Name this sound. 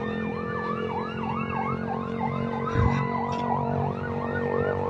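siren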